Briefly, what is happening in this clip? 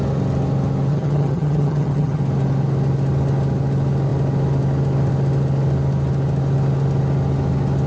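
Robinson R44 helicopter in flight, heard from inside the cabin: its piston engine and rotors make a loud, steady drone with a strong low hum.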